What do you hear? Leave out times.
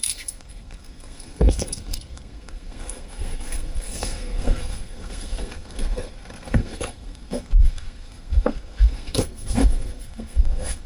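Irregular metallic clinks, taps and scraping of hand tools working on a radiator valve tail and its fittings.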